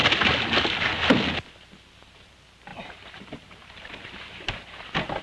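A motorboat crashing ashore: loud clattering noise as the outboard-powered boat runs aground, cutting off abruptly about one and a half seconds in. Quieter scattered knocks and thumps follow.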